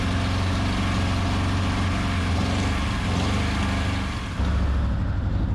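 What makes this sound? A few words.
car engine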